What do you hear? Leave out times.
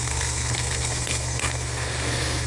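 Peach filling sizzling in a hot cast-iron Lodge Cook It All over charcoal, a steady hiss that grows slowly louder, with about nine sharp clicks of a metal spoon against a glass mixing bowl as cobbler batter is spooned on.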